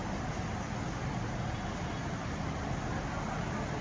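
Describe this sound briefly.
Diesel railcar engine idling at the platform.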